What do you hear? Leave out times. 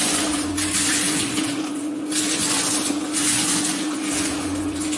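Tortilla chips being crushed under bare feet: a dense, continuous crunching and crackling with a few dull thuds from the footfalls and a steady hum underneath.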